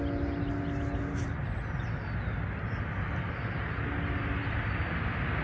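A distant train horn sounds one long steady note near the start, and a shorter, fainter note about three and a half seconds in, over a steady outdoor rumble.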